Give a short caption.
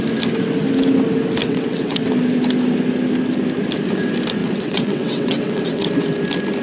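Two-wheeled push cultivator (wheel hoe) worked through garden soil.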